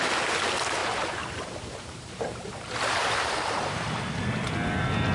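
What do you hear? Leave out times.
Motorboat engine running steadily at speed, with rushing water and wind.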